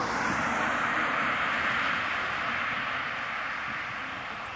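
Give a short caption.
An aircraft passing overhead.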